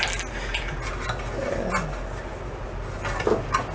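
Antique Briggs & Stratton single-cylinder engine running steadily, with scattered light metallic clicks and knocks from handling close by. The owner takes the engine to be flooded with fuel.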